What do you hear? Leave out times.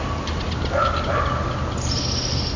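Several wild birds calling around a backyard.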